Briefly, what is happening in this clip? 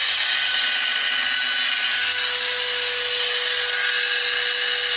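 Bosch electric angle grinder, without a disc, switched on and running free at full speed with a steady high whine.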